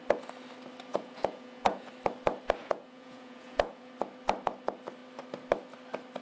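Chef's knife chopping olives on a plastic cutting board: sharp blade knocks in quick, uneven bunches, with a short pause midway. A steady low hum runs underneath.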